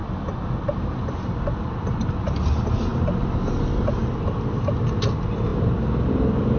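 Car running through wet streets, heard from the cabin as a steady engine and tyre rumble that grows louder as it picks up speed. A turn-signal indicator ticks about two and a half times a second during the turn and stops about four and a half seconds in.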